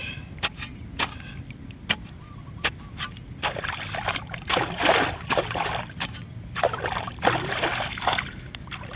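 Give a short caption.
Long metal digging bar with a flat blade chopping into wet soil.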